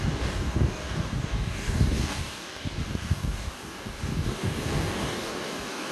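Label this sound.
ocean waves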